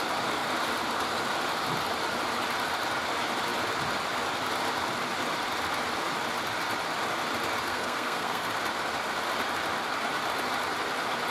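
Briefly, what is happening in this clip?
HO-scale model train rolling past on the layout track: a steady rattling run of metal wheels on rail.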